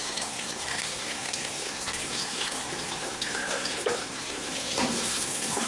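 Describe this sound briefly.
Potato chunks frying in hot oil in a pan, a steady sizzle with scattered pops and crackles.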